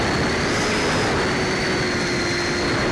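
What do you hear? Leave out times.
Electric ducted fan of an RC jet (70 mm, 12-blade, brushless motor) whining steadily in flight, heard up close with heavy wind rush on the microphone.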